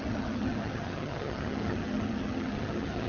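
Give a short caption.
Steady electric-train hum with a few constant low tones and no clear knocks or changes in pace.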